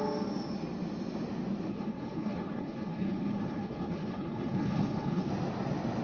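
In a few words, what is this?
train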